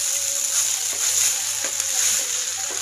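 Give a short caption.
Boiled rice and chopped vegetables sizzling in a hot kadai while a spatula stirs and folds them, with scattered scrapes and taps of the spatula against the pan.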